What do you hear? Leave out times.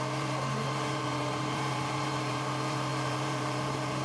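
1997 GMC C7500 digger derrick truck running steadily with its hydraulics working the boom and auger: a constant hum with steady tones that change pitch several times as the controls are worked.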